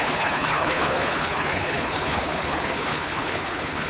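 Steady low rumble and hum of a train approaching in the distance, mixed with the noise of road traffic.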